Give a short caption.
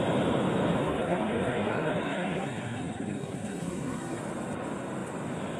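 Ocean surf breaking and washing over a rocky shore: a loud, continuous rush that swells and eases as each wave comes in.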